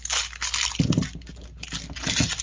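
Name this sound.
plastic wrapper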